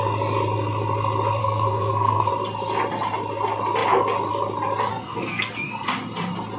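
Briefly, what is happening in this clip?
Diesel engine of a JCB 3DX backhoe loader running steadily with a constant hum and whine, together with a tractor's diesel running. A few knocks and scrapes come through as the bucket works soil into the trolley.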